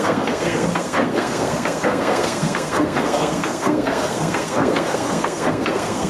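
Water churning and splashing in the open tank of a steam mill engine's condenser air pump as the pump discharges it, with mechanical clatter from the moving pump rods and linkage.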